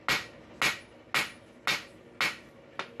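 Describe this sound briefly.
Hand hammer striking a rail spike hinge blank on an anvil.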